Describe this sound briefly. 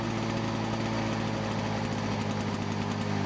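Victa V35 Commando two-stroke lawn mower engine running on its freshly rebuilt G4 carburetor. Its speed steps up and down several times.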